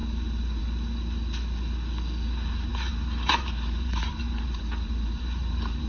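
Steady low hum with faint crackle from an old film soundtrack, broken by a scatter of short clicks, one sharper than the rest about halfway through.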